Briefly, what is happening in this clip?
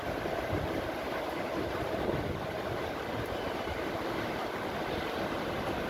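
Heavy rain falling steadily, an even hiss.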